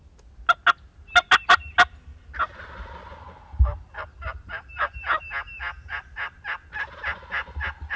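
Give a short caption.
Turkey yelping.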